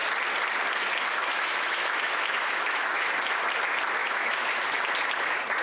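Audience applauding: steady clapping that dies away near the end.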